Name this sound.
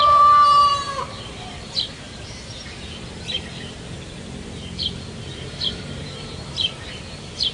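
rooster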